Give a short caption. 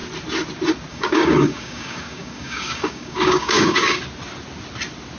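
Hands rubbing and pressing peel-and-stick wallpaper flat, smoothing it down: soft rubbing sounds in a few short bouts.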